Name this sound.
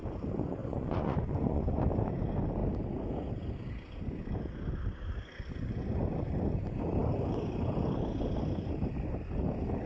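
wind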